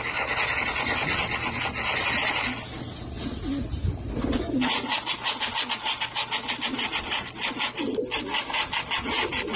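Racing pigeons cooing under a loud, harsh rasping sound. The rasp is dense and steady for the first few seconds, then from about five seconds in it pulses rapidly and evenly at about five strokes a second.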